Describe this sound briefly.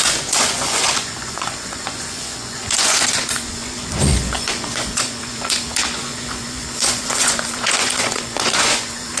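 Plastic grocery bags and snack packets crinkling and rustling as they are handled, in many short crackles.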